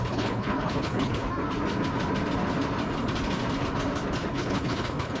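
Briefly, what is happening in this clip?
SheiKra dive coaster's train climbing its chain lift hill: a loud, steady mechanical clatter and rattle of the chain and cars, with a faint steady whine underneath.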